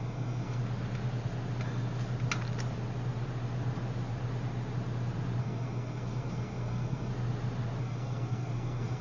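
Steady low mechanical hum of a running machine, with two faint clicks about two and a half seconds in.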